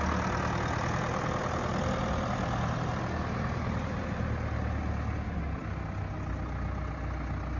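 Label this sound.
tractor engine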